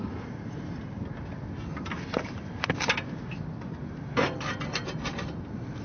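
Metal clicks, knocks and scraping as a small go-kart engine is handled and shifted onto its mounting plate on the kart frame: a cluster of sharp clicks about two seconds in and another about four seconds in.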